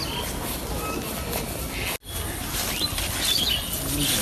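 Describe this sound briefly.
Rural outdoor ambience with small birds chirping repeatedly over a faint steady background hiss.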